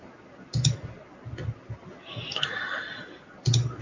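A few faint, sharp clicks from computer controls at a desk, the loudest about a second in and near the end, with a brief soft hiss around the middle.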